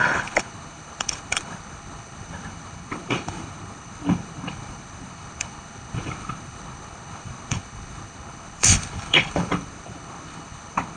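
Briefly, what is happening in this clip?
Plastic K'nex rods and connectors clicking and knocking as they are handled and snapped together. Scattered small clicks.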